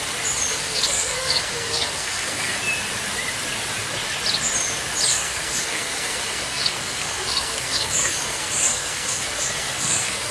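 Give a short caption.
Steady hiss of running water, with small birds repeatedly giving short, high chirps over it, often in quick pairs.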